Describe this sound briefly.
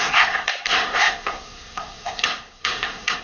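Kitchen knife slicing a green bell pepper on a glass cutting board.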